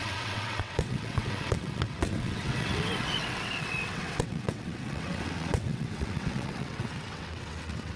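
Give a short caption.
Aerial firework shells bursting during a fireworks finale.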